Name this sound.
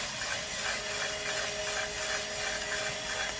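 coffee roaster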